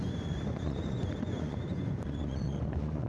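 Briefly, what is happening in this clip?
Wind buffeting the microphone over a motorcycle's engine running at steady road speed, a dense unbroken rush throughout. A thin high whine wavers in and out above it.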